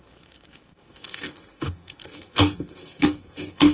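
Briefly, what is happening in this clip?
Hands squeezing, pressing and stretching slime packed with green foam chunks, making a run of sharp crackly pops and clicks.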